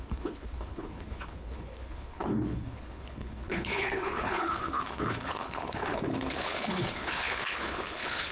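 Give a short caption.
Flatbread frying in oil in a wide black iron pan, sizzling, with a metal spatula scraping and knocking against the pan now and then.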